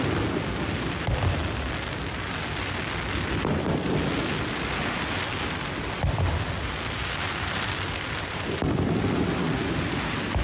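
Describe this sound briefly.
Fireworks display.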